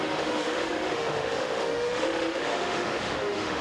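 Super Late Model dirt-track race cars' V8 engines running at speed down the backstretch: a steady, fairly faint engine drone whose pitch wavers slowly.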